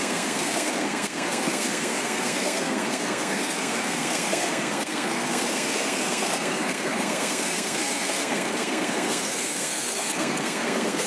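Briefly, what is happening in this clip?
Automatic PP woven bag cutting and sewing machine running.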